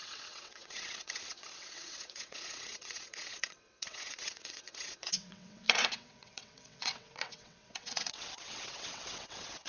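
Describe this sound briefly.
Flexible flush-cut hand saw rasping back and forth through walnut inlay, trimming it flush with a maple butcher-block cutting board, in several short edited stretches.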